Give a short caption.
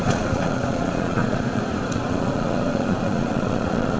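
Volvo tracked excavator's diesel engine running steadily while its bucket and thumb pull a tree down.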